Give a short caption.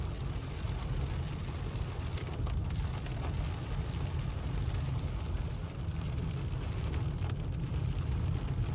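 Steady road and engine noise inside a car driving through a heavy downpour, with rain falling on the windshield and roof.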